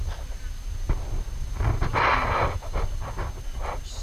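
Bee smoker's bellows squeezed, giving one breathy puff of air and smoke about two seconds in and a shorter hiss at the end, over light knocks of handling and a low steady rumble.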